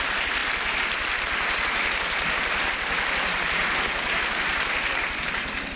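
Audience applauding steadily in an auditorium, dying down near the end.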